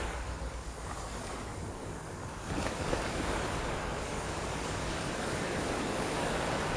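Surf washing up a sandy beach, a steady rush of water that swells louder about two and a half seconds in, with wind buffeting the microphone.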